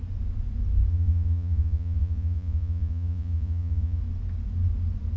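Steady low rumble of an Acura car heard from inside the cabin as it drives: engine and road noise.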